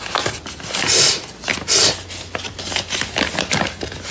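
Sheet of paper crackling and rustling as hands unfold and refold a paper origami boat, with many small crisp creases and two longer swishes of paper sliding about one and two seconds in.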